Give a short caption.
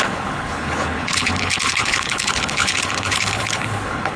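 Dry cat food kibble rattling in a plastic tub as it is handled: a few single clicks.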